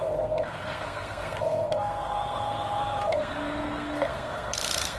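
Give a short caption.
Huina RC toy excavator's small electric motors whining in short start-stop spurts as the boom swings and the bucket digs and lifts.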